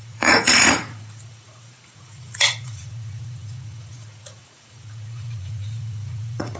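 Handling noises from a metal bathtub drain flange and a roll of thread-seal tape: a loud clink and knock about half a second in, then two single sharp clicks, one near the middle and one near the end. A low steady hum runs underneath and cuts out briefly twice.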